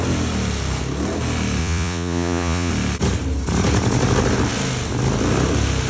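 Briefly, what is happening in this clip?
Harley-Davidson Evolution V-twin with a hotter, longer-duration cam, 10:1 compression and straight pipes, running loud at idle with slow swells in pitch.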